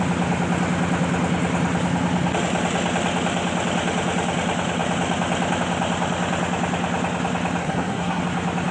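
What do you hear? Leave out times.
Coffee huller machine running steadily while hulling coffee beans, a loud mechanical drone with a steady low hum.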